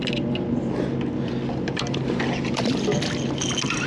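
A live bluegill bait on a heavy catfish rig is lobbed out from a boat with a baitcasting reel: a few sharp clicks from the reel and rod, and a light splash as the bait hits the water about three seconds in, over a steady low hum.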